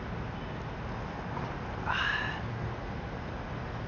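Steady low rumble of traffic from a nearby main street, with a brief high squeak about two seconds in.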